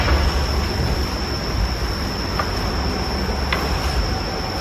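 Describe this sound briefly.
Crickets trilling steadily at one high pitch, over a low hum.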